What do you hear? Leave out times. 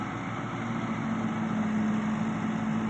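Tractor diesel engine running hard while driving a tractor-mounted silage chopper that cuts maize stalks and blows the chopped forage out of its spout. The engine note sags and recovers now and then as it takes the load of the stalks.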